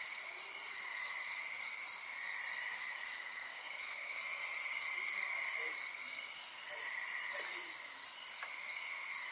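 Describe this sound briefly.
Night chorus.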